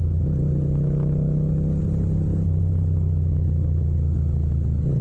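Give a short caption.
Yamaha MT-07's 689 cc parallel-twin engine running under way.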